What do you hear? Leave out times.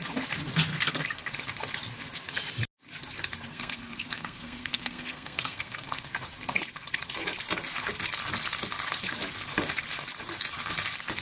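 An egg frying in hot oil in a non-stick frying pan: a steady sizzle full of fine crackles and spits.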